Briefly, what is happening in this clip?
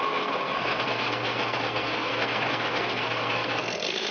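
Steady machine noise with a constant whine.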